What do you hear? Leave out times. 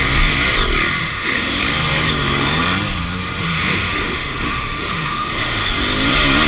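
Enduro dirt bike engine heard close up from the bike itself, revving up and down constantly as the throttle works over rough ground, with chassis rattle. A few sharp knocks from the bike hitting bumps.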